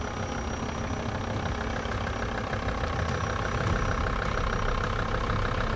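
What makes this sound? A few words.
van engine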